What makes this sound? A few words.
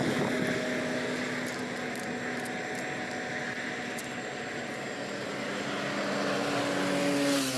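impact wrench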